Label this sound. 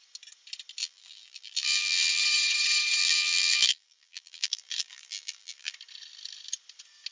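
drill press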